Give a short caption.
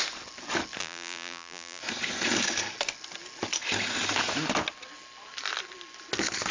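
Irregular crinkling and crackling handling noise in short bursts, with sharp clicks, as peanuts and their container are handled at close range.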